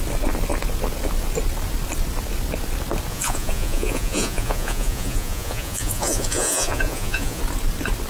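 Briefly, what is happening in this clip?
Close-miked mouth sounds of eating spicy boiled eggs: bites and chewing with irregular sharp clicks, and a few louder, longer stretches spread through.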